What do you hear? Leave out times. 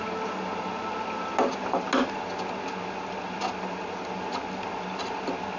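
Small drill boring a hole through a fret slot of a rosewood fretboard into the dovetail neck joint: an access hole for steaming the neck loose.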